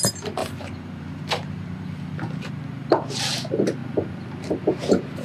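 Retractable ratchet strap being unhooked and reeled in by hand: scattered clicks and knocks from the ratchet mechanism, a short rush of webbing about three seconds in, and bright metal clinks of the hook near the start and end. A steady low hum runs underneath.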